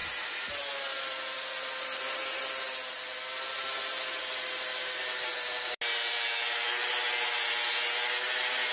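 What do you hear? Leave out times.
Angle grinder with an abrasive cut-off wheel cutting through 5160 spring steel leaf spring: a loud, steady high whine with a harsh grinding hiss.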